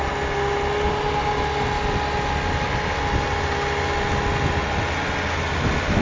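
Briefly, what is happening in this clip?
Diesel engine of a 2018 Bobcat T590 rubber-tracked skid steer running as the machine drives, turns and lifts its bucket. The engine hum is steady, with a thin steady whine over it and a few short knocks.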